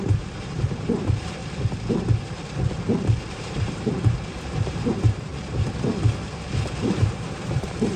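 Heavy rain drumming on a car's roof and windshield in a thunderstorm, with a regular low thump about once a second from the windshield wipers sweeping.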